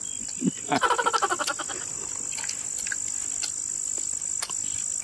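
Steady high-pitched drone of insects, with one short, rapidly pulsing animal call about half a second in that falls slightly in pitch.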